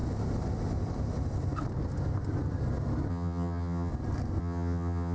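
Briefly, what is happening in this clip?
Cessna 150's piston engine and propeller heard from inside the cockpit, a loud steady drone with a strong low hum on final approach.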